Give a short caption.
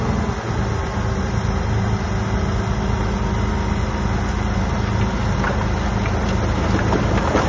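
Diesel engines of heavy earthmoving machinery running at work.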